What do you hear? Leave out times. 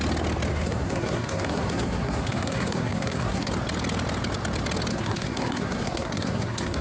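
Curtiss OX-5 water-cooled V8 aircraft engine running steadily and turning the propeller of a 1928 Command-Aire biplane.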